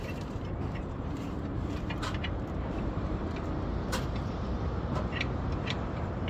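A handful of short, sharp knocks and clicks from hand work on the roof timbers, over a steady low rumble.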